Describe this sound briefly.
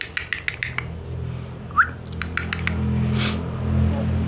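A small bird chirping.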